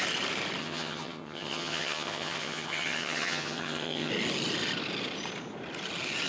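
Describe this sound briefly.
New Bright remote-control Corvette Z06 toy car driving on rough asphalt.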